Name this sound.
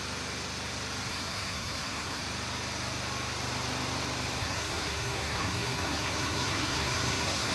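lawn mower engine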